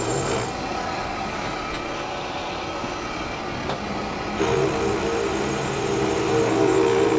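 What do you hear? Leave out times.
Milling machine face-milling the cast-iron flange of a turbocharger exhaust housing: the spindle runs with a steady whine while the cutter grinds across the metal, skimming a warped flange flat.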